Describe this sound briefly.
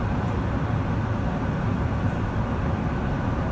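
Steady low rumble and rush inside the cabin of an Airbus A380 in flight, the air rushing past the fuselage and its Engine Alliance GP7200 engines heard through the cabin walls.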